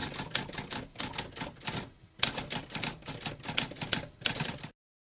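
Typewriter keys clacking in quick succession, several strikes a second, with a short pause about two seconds in. The typing stops about half a second before the end.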